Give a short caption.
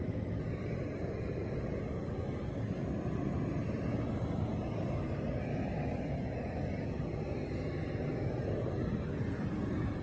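Hose-fed gas blowtorch burning steadily with a dense, unbroken rushing noise, heaviest in the low range, as its flame singes the hair off an animal carcass.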